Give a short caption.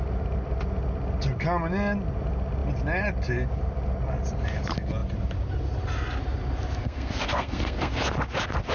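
Steady low hum of an idling semi truck, heard from inside the sleeper cab.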